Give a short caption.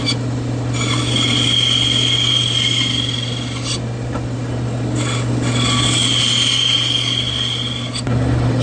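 Band saw running with a steady motor hum, its blade cutting dovetail tails into a wooden board.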